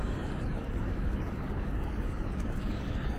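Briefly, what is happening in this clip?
City street ambience dominated by a steady low traffic rumble.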